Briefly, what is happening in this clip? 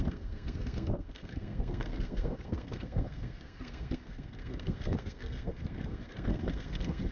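Mountain bike ridden fast down a dirt singletrack, heard from the rider's own camera: a heavy rumble of wind on the microphone and tyres on dirt, with a constant clatter of knocks as the bike rattles over bumps.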